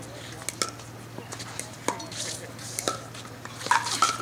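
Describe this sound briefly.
Pickleball paddles striking a hard plastic ball in a rally at the net.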